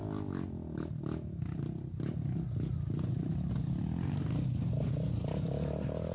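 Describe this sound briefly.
Dirt bike engine running under throttle through deep mud, with scraping and clattering from the bike.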